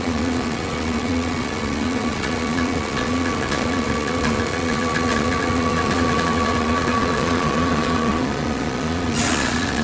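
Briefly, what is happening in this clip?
Horizontal hydraulic baler running: the steady hum of its motor and hydraulic pump.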